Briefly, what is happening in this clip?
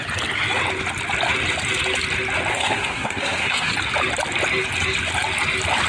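Shallow paddy water trickling and splashing lightly as hands and feet move through it, with many small splashes scattered throughout.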